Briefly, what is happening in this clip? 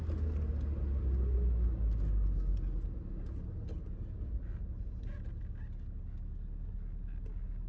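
Tofaş Doğan SLX engine and exhaust heard from inside the cabin while driving: a steady low running sound.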